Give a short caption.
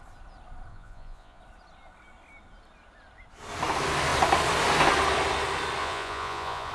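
A train passing close by at speed.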